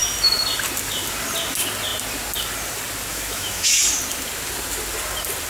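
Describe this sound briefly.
Outdoor ambience beside a stream: a steady background hiss with several bursts of rustling and a few sharp clicks, and two short runs of high bird chirps.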